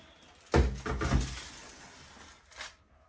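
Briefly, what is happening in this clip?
A foil-covered baking dish being lifted out of an oven and set down on a stainless steel counter: light handling noise.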